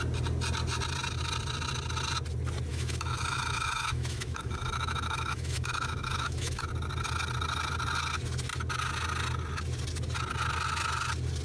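Metal putty knife scraping hardened wax dent filler off an engineered wood floor, in a run of short strokes about one a second, levelling the repair flush with the boards.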